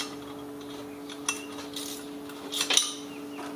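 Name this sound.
hand tools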